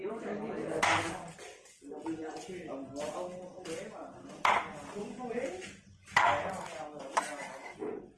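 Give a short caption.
A cleaver chops steamed rats into pieces on a wooden chopping board.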